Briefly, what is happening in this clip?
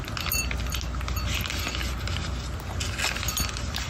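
Cat eating wet food from a ceramic bowl.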